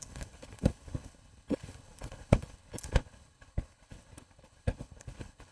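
A few soft, irregular clicks, about six of them with the loudest about two and a half seconds in: computer mouse clicks while moving between presentation slides.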